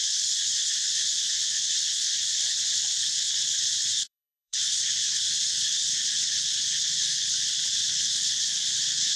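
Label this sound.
insects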